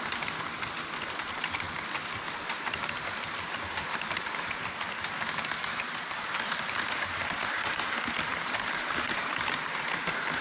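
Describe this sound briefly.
HO-scale model trains running on the layout track: an E5 Shinkansen model and an EH200 electric locomotive model hauling tank wagons.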